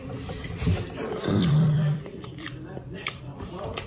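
A person chewing a bite of soft chocolate cake with the mouth closed, with faint clicks and a short hummed "mmm" about one and a half seconds in that falls in pitch and then holds.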